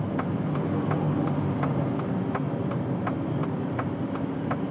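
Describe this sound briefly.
Regular ticking over a low, steady rumble.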